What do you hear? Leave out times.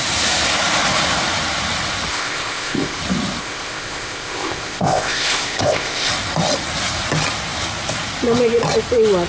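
Sliced meat sizzling in a steel wok while a metal ladle stirs it, scraping and clinking against the pan.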